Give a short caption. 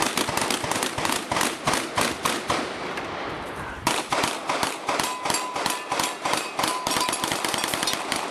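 Rapid gunfire from two shooters firing at once at steel targets, dozens of overlapping shots.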